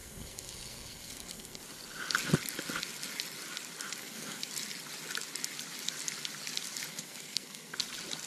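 Small fish splashing and water dripping at the shoreline as it is landed by hand, with one sharp thump about two seconds in and scattered light clicks after it.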